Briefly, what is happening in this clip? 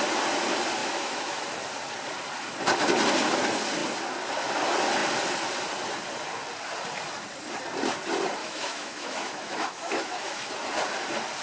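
Sea waves washing into a narrow gap between stone walls and up against stone steps, surging and splashing in a series of swells.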